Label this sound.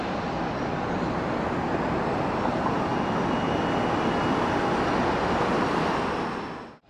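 jet engine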